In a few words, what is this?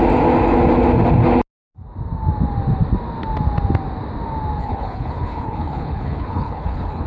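train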